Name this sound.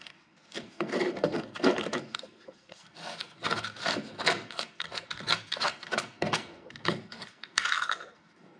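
razor blade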